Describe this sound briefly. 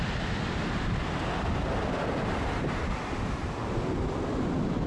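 Wind buffeting the microphone over the steady wash of surf breaking on the shore.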